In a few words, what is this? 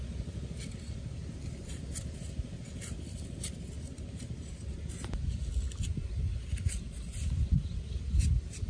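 knife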